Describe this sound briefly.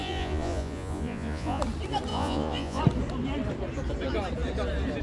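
Indistinct, overlapping voices of players and onlookers calling across a football pitch.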